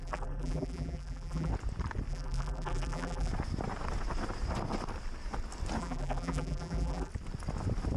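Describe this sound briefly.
Orbea Rallon mountain bike descending a rough forest trail at speed: tyres crunching over rocks and roots, the bike rattling with many sharp knocks, and a heavy wind rumble on the helmet-mounted microphone.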